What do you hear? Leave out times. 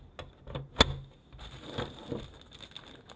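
The plastic-and-metal housing of a 2016 Chrysler Town & Country's rear-seat video entertainment unit being handled, turned over and worked on against a wooden table: stretches of scraping and rustling with many scattered clicks and a few sharp knocks.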